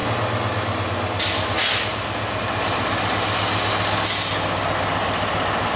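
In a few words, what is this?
diesel locomotive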